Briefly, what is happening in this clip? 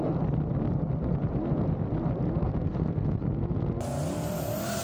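Off-road vehicle engines running and revving, pitch rising and falling.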